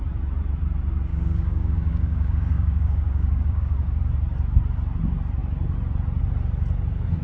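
Steady low engine rumble, like a motor vehicle running close by, with one short knock about four and a half seconds in.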